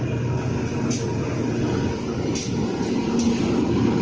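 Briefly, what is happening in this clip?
GE CC 201 (U18C) diesel-electric locomotive approaching and passing close by, its V8 diesel engine running with a steady hum.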